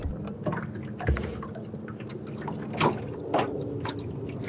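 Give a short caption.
Electric bow-mount trolling motor running under foot-pedal control, a steady low hum, with water splashing and dripping in small sharp ticks throughout.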